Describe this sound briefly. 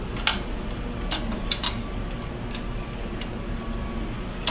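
Metal transmission parts of a Mercedes 722.9 automatic gearbox (clutch plates and rings) clinking and clanking as they are handled on a steel bench and fitted into the aluminium case, in irregular knocks.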